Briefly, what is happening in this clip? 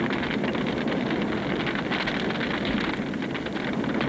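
Dubbed battlefield sound under archive war footage: a steady rumbling, crackling noise of armour and distant battle, with no distinct single shots.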